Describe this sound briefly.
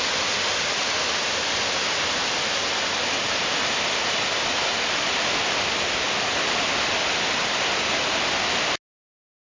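Waterfall pouring into a rock pool.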